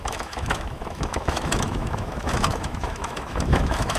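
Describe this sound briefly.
Downhill mountain bike ridden fast down a rocky dirt trail: tyres crunching over loose stones and the bike rattling with uneven knocks and clatters, with some wind noise on the camera microphone.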